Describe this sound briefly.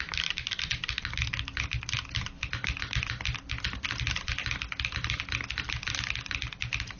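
Continuous fast typing on an aluminium XOX70 mechanical keyboard with plate foam and TX stabilisers.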